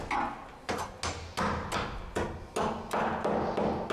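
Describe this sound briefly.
Hammer blows chipping away ceramic wall tile and the cement wall behind it. A few scattered strikes come first.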